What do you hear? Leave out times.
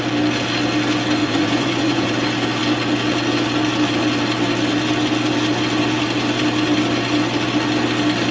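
South Bend 13-inch metal lathe running with a steady hum as a drill in the tailstock chuck feeds into the spinning workpiece.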